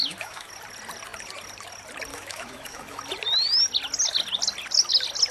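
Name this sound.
songbird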